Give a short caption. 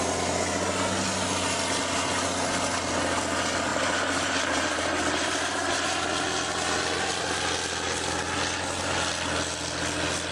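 Heavy tractor engines working under load.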